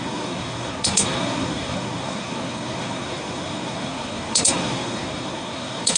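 Computer mouse button clicked three times against near silence, each click a quick double tick of press and release.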